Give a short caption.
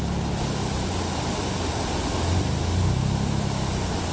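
Steady rushing of river water pouring over a low weir, a continuous noise heavy in deep rumble.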